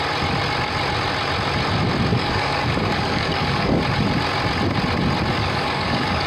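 Cummins 6.7-litre straight-six turbodiesel idling steadily while a quart bottle of ATF+4 automatic transmission fluid is upended into a funnel, the fluid glugging irregularly as it drains in.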